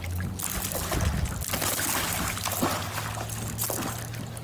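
Water splashing and sloshing in several bursts, over a steady low hum that starts just after the beginning.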